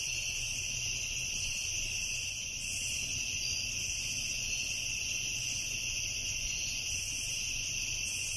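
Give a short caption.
Steady chorus of night insects: a continuous high-pitched drone that never breaks.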